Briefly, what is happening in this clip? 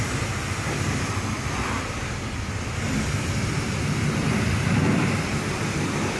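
High-pressure washer jet spraying water against the underside of a car, a steady loud hiss.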